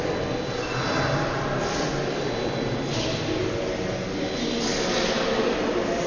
Estr. do Convento, Tomar, Portugal - Convento de Cristo main hall
Convento de Crsito in Tomar, main hall chrch, people talking, ressonating in the space. Recorded with a pair of Primo 172 capsules in AB stereo configuration onto a SD mixpre6.